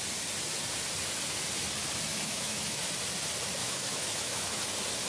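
Small waterfall pouring over a rock ledge into a shallow pool: a steady rush of falling water, a little louder in the second half. The stream is running high with early-spring water.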